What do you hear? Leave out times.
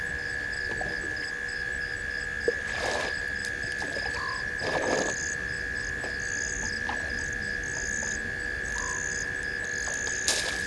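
Night bush chorus of frogs and insects.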